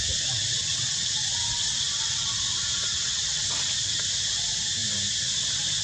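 Steady, high-pitched insect chorus with a low rumble beneath it, cutting out abruptly near the end.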